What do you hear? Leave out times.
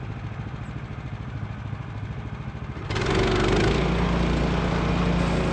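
Woodland Mills HM126 portable bandsaw mill's gas engine idling.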